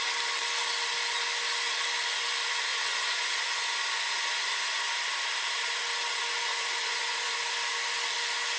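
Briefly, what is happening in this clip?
CAMaster CNC machine driving a Donek drag knife through a cut: a steady high-pitched whine and hiss.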